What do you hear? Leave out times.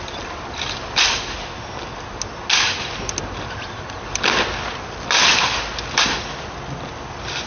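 Sharp, separate clacks and slaps of a Marine Corps silent drill platoon's rifle drill.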